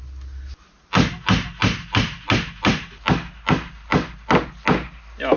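Hammer knocking on wood, about a dozen sharp blows at roughly three a second, driving a painted wooden cross brace into a tight-fitting opening in a wooden stair railing; a short clatter follows near the end.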